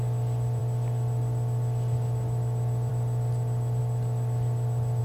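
Steady low electrical hum with light hiss and a faint high-pitched whine, unchanging throughout.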